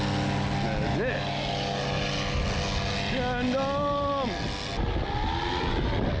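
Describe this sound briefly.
Tandem paramotor's engine and propeller running at a steady low throttle.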